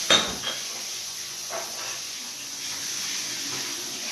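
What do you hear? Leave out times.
Water spraying steadily from a hand-held shower head into a bathtub as glass beer bottles are rinsed.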